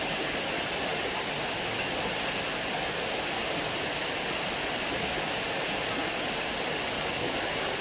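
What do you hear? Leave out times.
Water pouring over a small weir and splashing into the pool of a stone-walled channel: a steady rushing splash that does not change.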